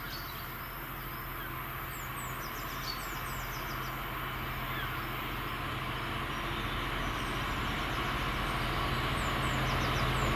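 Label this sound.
birds, locomotive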